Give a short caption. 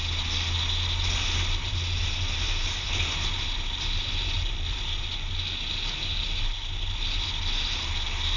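A car driving along a road, heard from inside the cabin.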